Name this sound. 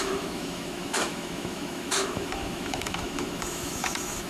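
taps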